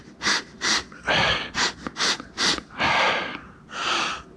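A man breathing sharply in quick succession, about two short breaths a second, then two longer breaths near the end, as he sips strong whiskey and feels its burn in his nose.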